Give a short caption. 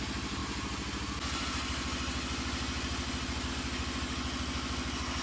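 Band sawmill running steadily, a low even drone from its drive under the hiss of the blade cutting through albasia wood logs.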